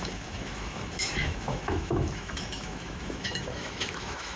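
Dishes and cutlery clinking and knocking lightly on a meal table: a handful of separate short clinks between about a half and three and a half seconds in.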